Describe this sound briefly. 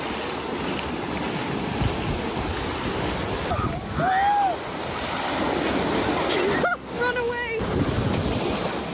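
Ocean surf washing in the shallows, with wind on the microphone.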